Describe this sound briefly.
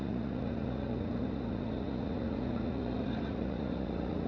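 1997 Lexus LX450's 4.5-litre straight-six engine pulling steadily at low revs in a slow off-road crawl, with a steady hum.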